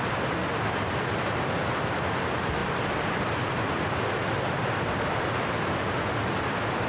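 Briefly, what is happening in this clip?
Steady, even rushing of river water flowing through the gorge below.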